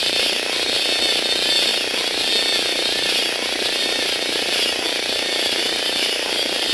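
Lego Technic walking robot's motor and plastic gear train running, a steady whirring whose pitch rises and falls in a regular cycle as the legs step.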